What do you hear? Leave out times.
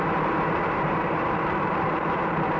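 SNCF 2D2 electric locomotive heard from its cab while pulling away: a steady rush of running noise with a low hum and a few held tones. Its traction motors are still in series coupling as the starting resistances are cut out and speed rises.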